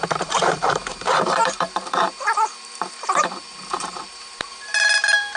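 Nylon ukulele string scraping and rubbing as it is pulled through the plastic bridge of a 3D printed ukulele, with scratchy handling clicks. About five seconds in comes a short pitched squeak as the string is drawn taut.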